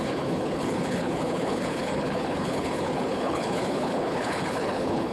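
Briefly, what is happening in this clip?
Railroad covered hopper cars rolling past on a freight train, steel wheels on rail making a loud, steady rumble with the clickety-clack of the wheel trucks.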